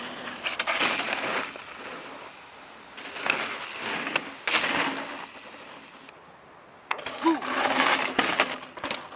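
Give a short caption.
A mountain bike ridden over loose, rocky dirt: tyres crunching and skidding on gravel, with clicks and rattles from the bike, in several separate runs that start and stop abruptly.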